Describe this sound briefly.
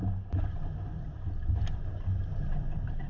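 Muffled underwater rumble.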